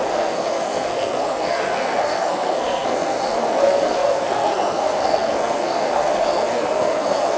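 Steady rushing outdoor river ambience, with faint short high chirps scattered through it every second or so.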